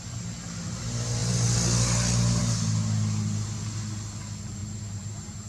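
A motor vehicle passing by. Its engine hum and tyre hiss swell to a peak about one and a half seconds in, then fade away.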